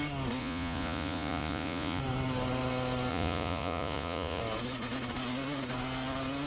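Yamaha YZ250 two-stroke dirt-bike engine under load at speed in third gear, running at a high, steady pitch that shifts a few times as the throttle is worked.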